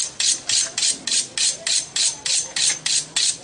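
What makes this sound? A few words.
knife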